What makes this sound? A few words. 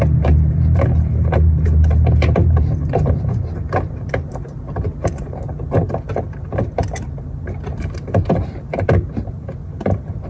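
plastic parts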